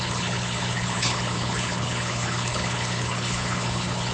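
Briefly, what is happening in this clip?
Aquarium filter and air stone running: a steady trickle and bubbling of water over a constant low pump hum.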